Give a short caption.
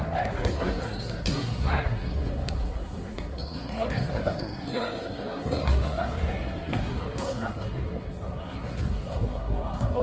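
A volleyball being struck by hands and arms and bouncing on a wooden gym floor, in repeated sharp smacks at irregular intervals, with players' indistinct voices and calls; everything echoes in a large hall.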